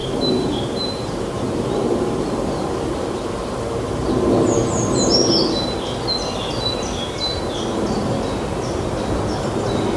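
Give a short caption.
Small songbirds singing.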